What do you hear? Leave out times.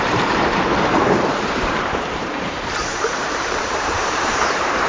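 Sea surf washing against a rocky shore, a steady noise of water, with wind on the microphone.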